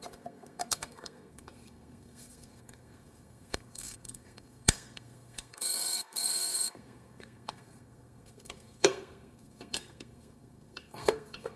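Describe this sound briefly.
Metal engine parts clinking and knocking as connecting rods and pistons are taken out of a Jaguar Land Rover 5.0L supercharged V8.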